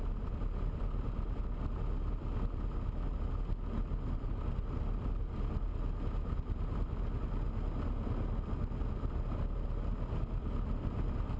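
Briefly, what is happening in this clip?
Piper PA-24 Comanche's piston engine and propeller running steadily at low power while the plane taxis, an even drone with no change in power.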